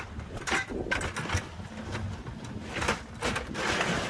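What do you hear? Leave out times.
Boat's outboard motor running steadily.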